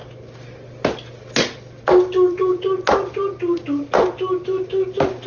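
Sharp hand snaps keeping a rough beat, about one a second, with a voice humming a tune over them from about one and a half seconds in.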